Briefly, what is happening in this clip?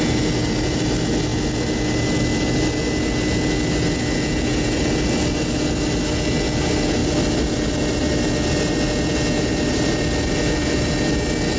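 An MD-88's rear-mounted Pratt & Whitney JT8D-219 turbofan running at low taxi power, heard inside the cabin right beside the engine: a steady drone with a constant high whine.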